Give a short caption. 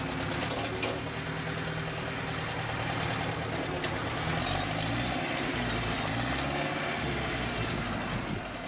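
Older farm tractor's engine running steadily as the tractor is driven slowly past.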